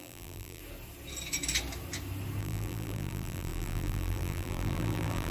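A bundle of steel engine pushrods clinking together as they are handled and oiled, a quick run of clinks about a second in. A low rumble builds up underneath and is the loudest sound through the second half.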